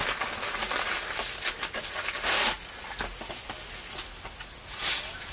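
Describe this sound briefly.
A mailing envelope being torn open and crinkled by hand: continuous rustling and crackling broken by sharp rips.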